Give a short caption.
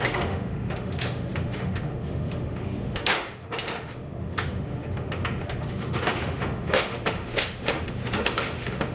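Irregular knocks, taps and rustles of kitchen handling: a measuring cup scooping waffle mix from a paper bag and tapping against a plastic mixing bowl. A faint steady hum sits underneath.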